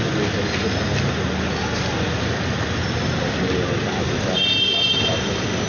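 Steady outdoor traffic noise with a low rumble, and a brief high-pitched vehicle horn toot about four and a half seconds in.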